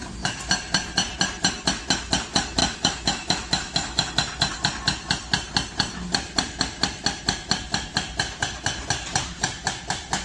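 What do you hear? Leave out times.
Excavator-mounted hydraulic breaker hammering concrete.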